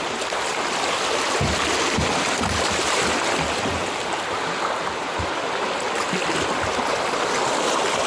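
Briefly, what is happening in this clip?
River water rushing and splashing against a kayak's hull close to the bow as it runs a stretch of moving water, with scattered sharper splashes.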